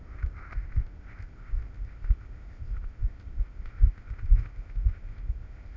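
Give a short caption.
Muffled rubbing, bumping and wind buffeting from a GoPro strapped to a dog's back as the dog moves.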